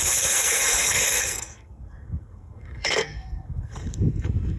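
Hot copper ingot quenched in a steel bowl of water: a loud steam hiss for about a second and a half that fades out. About three seconds in comes a single metal clink with a short ring.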